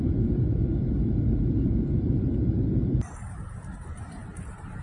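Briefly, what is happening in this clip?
Wheel loader's diesel engine rumbling as it pushes snow.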